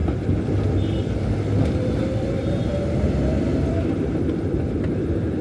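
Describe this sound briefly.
Steady engine and road noise inside a moving car's cabin.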